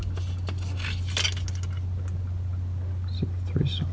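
Light metallic clinks and handling noises from a metal camping-stove heater assembly being turned over in the hand, with one sharper clink about one and a half seconds in.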